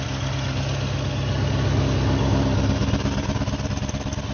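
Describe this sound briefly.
A 2001 Triumph TT600's fuel-injected inline-four engine idling.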